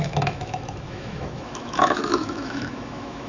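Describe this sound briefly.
Thick kiwi-and-cabbage smoothie poured from a blender jar into two tall glass cups.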